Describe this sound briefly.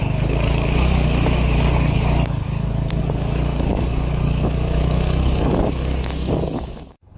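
Motorcycle engine running at low speed on a rough gravel road, with a steady low drone and occasional sharp clicks and clatter.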